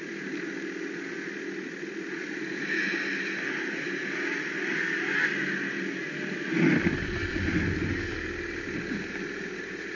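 Snowmobile engine idling steadily; about six and a half seconds in, a sudden louder deep rumble as the sled is throttled up, easing off over the next two seconds.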